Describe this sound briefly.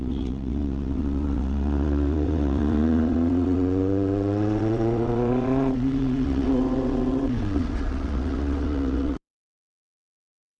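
Kawasaki Z800's inline-four engine with an aftermarket exhaust, heard from the rider's seat while the bike is ridden. The revs rise and fall with the throttle and gear changes.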